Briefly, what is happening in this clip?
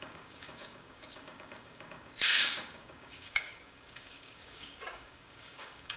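Small plastic and metal scale-model car parts being handled and fitted together by hand. There are faint light clicks throughout and two sharp clacks.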